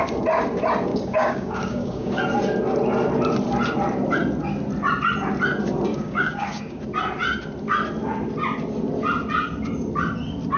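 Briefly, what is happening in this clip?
Young Caucasian Shepherd dogs barking and yipping in short, repeated bursts.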